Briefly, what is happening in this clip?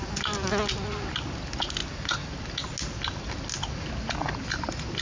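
Grilled lobster shell being cracked, peeled and chewed.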